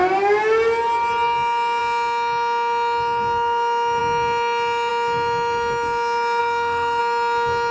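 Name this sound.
siren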